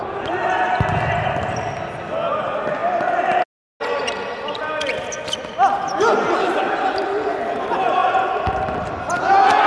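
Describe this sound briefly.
Indoor futsal match sound in a reverberant hall: the ball being kicked and bouncing on the court, with a few sharp knocks, under continuous shouting from players and crowd.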